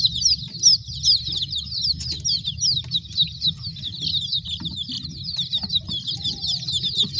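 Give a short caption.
A flock of desi (native Indian breed) chicks peeping nonstop, many short high-pitched chirps overlapping into a dense chorus.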